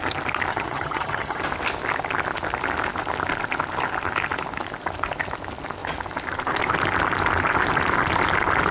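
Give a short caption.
Korean pork soft tofu stew (sundubu-jjigae) boiling in a pan.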